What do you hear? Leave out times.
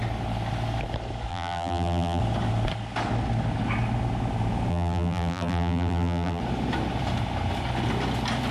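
Backhoe diesel engine running steadily while the machine is pulled out, with occasional metal clanks.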